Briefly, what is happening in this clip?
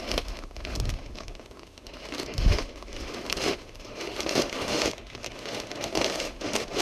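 Clear plastic bag of sawdust mushroom spawn crinkling and rustling as hands squeeze and knead it to break up the clumped spawn inside, with a couple of dull thumps.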